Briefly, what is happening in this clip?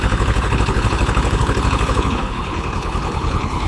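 Swaraj 724 XM tractor's two-cylinder diesel engine running steadily under load while its hydraulics tip a trolley loaded with soil.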